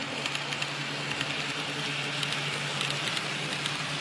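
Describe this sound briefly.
Model train running along the layout track, with a steady low hum and background hall noise behind it.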